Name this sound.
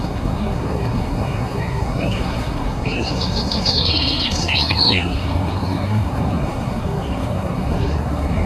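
songbird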